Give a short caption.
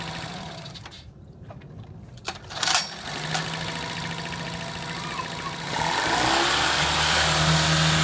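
Mid-1980s Honda 7.5 hp four-stroke outboard running, now healthy after its no-spark ignition fault was fixed.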